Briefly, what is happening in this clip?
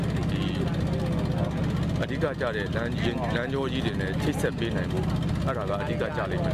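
Engine of a wooden river boat running steadily, a low even drone, under a man's voice talking.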